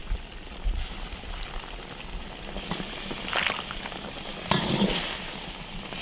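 Chicken soup with noodle dumplings and greens boiling in a metal pot, a steady bubbling hiss; about halfway through a ladle stirs it, with a couple of short scrapes against the pot.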